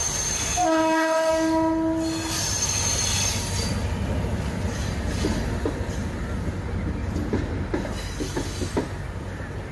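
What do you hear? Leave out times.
Diesel train passing close by on a curve: high-pitched wheel squeal.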